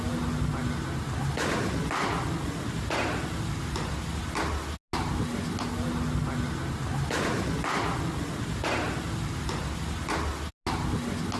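Fastballs smacking into catchers' leather mitts in a bullpen: sharp pops that ring on briefly, two loud ones about half a second apart and then a softer one. The same short sequence comes twice.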